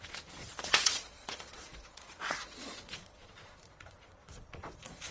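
Adhesive-backed truck cap seal strip being peeled from its paper backing and pressed onto the cap's edge: scattered rustling and crinkling of the backing, with a few sharp ticks, the sharpest about a second in.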